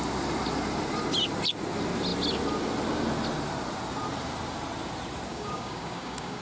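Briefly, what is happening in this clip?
Steady road-traffic rumble.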